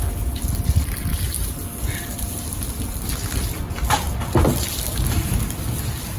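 Fire rushing up through an upright bundle of boards being charred for shou sugi ban, a low rumbling burn. About four and a half seconds in, a thud as the burning bundle is laid down on the ground. A garden hose then sprays water onto the flames.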